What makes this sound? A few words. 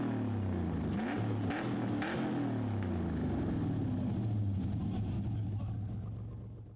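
car engine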